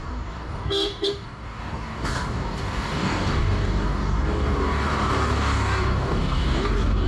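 A motor vehicle horn gives two short toots in quick succession about a second in. Then a vehicle's engine and tyres pass close by, building up and staying loud.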